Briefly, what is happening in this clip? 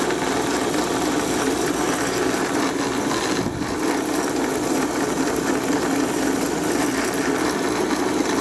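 Benchtop drill press running steadily while a very small twist bit drills a row of small holes in a wooden beam.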